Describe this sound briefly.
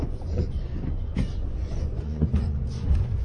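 Gemini double-decker bus heard from the upper deck while under way: a steady low engine and road rumble.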